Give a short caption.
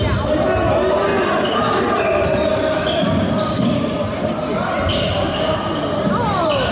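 A basketball being dribbled on a hardwood gym floor, with short sneaker squeaks from players cutting on the court and spectators' voices echoing through the hall.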